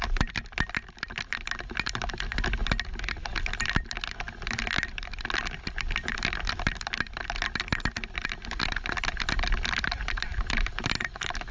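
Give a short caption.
Rain falling, a dense and irregular patter of sharp drop clicks.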